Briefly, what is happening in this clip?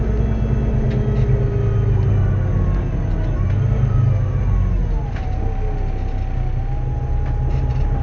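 VDL DB300 double-decker bus with a Cummins ISBe 6.7-litre six-cylinder diesel and Voith DIWA automatic gearbox, running on the road: a steady low engine rumble with thin whines that slowly rise and fall in pitch.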